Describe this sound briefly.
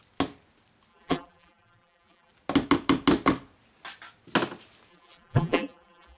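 Sharp plastic knocks and taps of a stick blender and silicone spatula knocked against a plastic jug to clear off soap batter.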